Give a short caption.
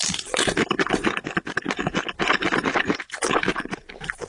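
Close-miked chewing and crunching of spicy sauce-coated seafood such as scallops and octopus, with irregular wet, clicky mouth sounds.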